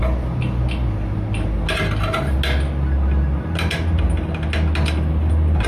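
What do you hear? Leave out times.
Small steel wrench clinking and ticking against the nuts and sheet-steel body of a Harman pellet-stove burn pot: scattered metallic clicks, a few at a time, as the nuts are snugged down but not yet fully tightened.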